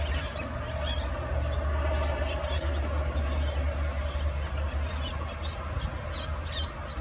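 Many short high bird chirps and calls scattered over a steady low rumble and hum, with one sharp high note about two and a half seconds in.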